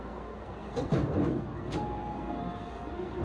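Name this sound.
train doors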